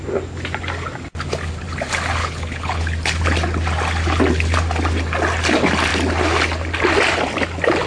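Shallow stream water splashing and sloshing in a run of short, uneven splashes as feet wade through it.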